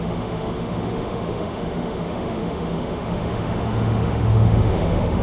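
Small KK-6 gas furnace fired by a hand torch on a gas cylinder, burning with a steady low rumble that grows a little louder about four seconds in.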